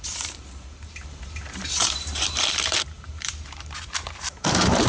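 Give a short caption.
A giant slab of pressed candy-heart dough being handled and flipped over on a wooden board: soft scraping and rustling.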